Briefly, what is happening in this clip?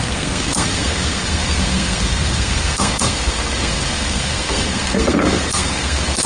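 Sharp small metal clicks from a micrometer being worked on a steel bar in a lathe chuck.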